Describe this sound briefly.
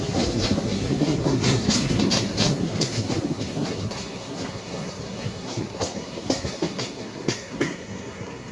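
Indian Railways passenger train running, heard from an open coach doorway: steady wheel rumble on the rails with irregular clickety-clack clicks over the rail joints.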